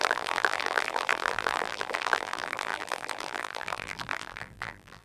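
Audience applauding: dense clapping that gradually thins and fades out, ending with a few last claps about four and a half seconds in.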